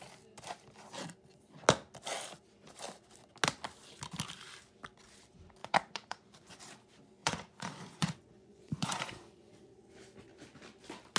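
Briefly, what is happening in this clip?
Plastic DVD cases being handled, shuffled and set down on a wooden surface: irregular clicks, knocks and short scraping rustles.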